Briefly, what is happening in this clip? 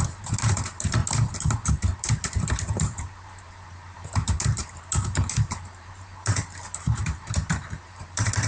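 Computer keyboard typing in quick bursts of keystrokes with brief pauses between them, over a steady low hum.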